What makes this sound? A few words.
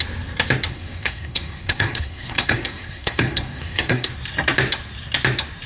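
fluid pump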